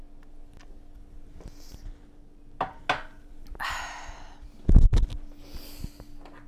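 Wet sphagnum moss being handled and wrung out over a plastic tub, with rustling, scattered clicks and knocks, and water running out of the squeezed moss about four seconds in. About five seconds in there is a loud dull thump.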